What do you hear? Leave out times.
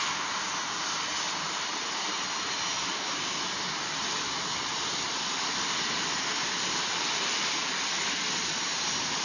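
Boeing 737 turbofan engines running steadily as the airliner taxis and turns on the apron: a constant rushing noise with a faint high whine over it.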